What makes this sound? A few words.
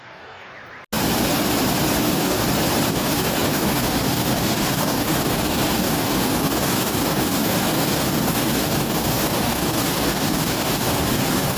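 floodwater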